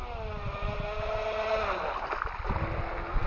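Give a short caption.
Radio-controlled speedboat's motor whining as it runs past at speed.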